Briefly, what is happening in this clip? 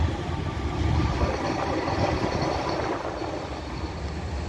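Tram passing close by.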